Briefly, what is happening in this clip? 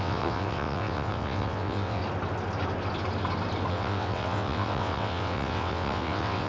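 Chicken pieces deep-frying in plenty of hot oil in a wok: a steady sizzling and bubbling, with a low hum underneath.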